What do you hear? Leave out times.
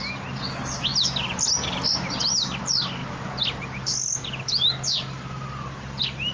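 A black-throated canary (blackthroat) singing without pause: a fast run of high, sharp chirps and trills.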